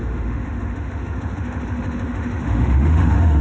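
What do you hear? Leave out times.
A 6.5-litre twin-turbo engine of a home-built rat rod idling steadily on its first run.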